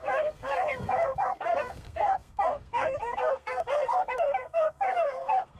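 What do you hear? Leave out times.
Beagle hounds baying as they run a rabbit's track.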